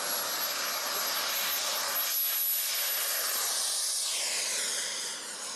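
Radio-controlled model jet's engine at full power on its takeoff roll: a loud rushing roar with a thin high whine, which swells as the jet passes and drops away about five seconds in.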